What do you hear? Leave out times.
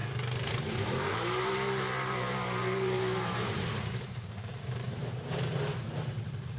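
ATV engine revving as the quad churns through deep mud.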